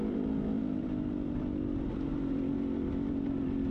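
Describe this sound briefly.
KTM 300 XC-W two-stroke single-cylinder dirt bike engine running under load on a rough trail, its pitch rising and falling with the throttle.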